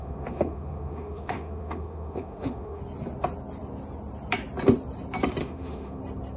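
Scattered light metal clinks and knocks as a TR6060 six-speed transmission's counter gear is worked into its bearing race while the mainshaft is pried up with a pry bar; the loudest knock comes a little past halfway.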